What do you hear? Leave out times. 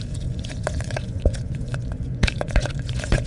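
Soaked red dirt and charcoal bricks squeezed and crumbled by hand in water: gritty wet crunching and crackling, thick with small sharp cracks.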